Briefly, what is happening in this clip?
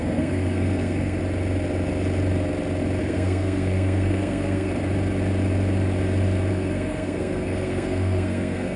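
Suzuki DT-40 two-stroke outboard motor running steadily, pushing a skiff along.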